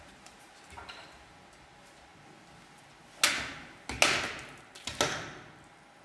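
Katana cutting through a rolled tatami-mat target three times in quick succession, each cut a sharp swish-and-slice that trails off in the hall's echo.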